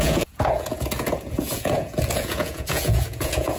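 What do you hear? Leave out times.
Irregular crinkling, rustling and tapping of a cookie-mix packet being handled as someone struggles to tear it open.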